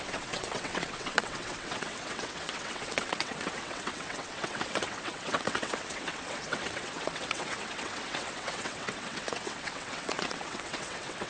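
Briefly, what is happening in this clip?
Steady rain falling on pavement, a constant hiss dotted with the ticks of single drops.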